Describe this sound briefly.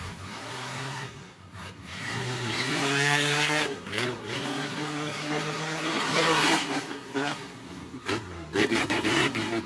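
Monster truck engine revving hard, again and again, its pitch rising and falling as the throttle is opened and closed.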